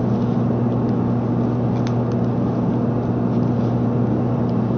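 Steady low machine hum with an even pitch, with a few faint ticks over it.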